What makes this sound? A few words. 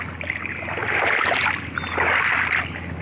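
wading footsteps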